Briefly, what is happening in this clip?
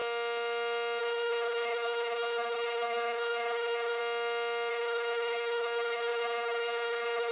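ACA Cyclone outdoor warning siren sounding a loud, steady tone that holds one pitch without winding up or down.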